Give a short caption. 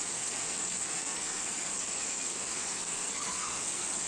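Heavy rain pouring down in a steady, even hiss.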